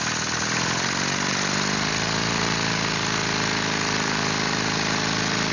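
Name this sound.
LEGO engine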